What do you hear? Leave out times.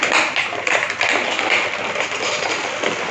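A cardboard shipping box being torn open by hand: irregular tearing, crinkling and scraping of cardboard and packing tape, with scattered sharp crackles.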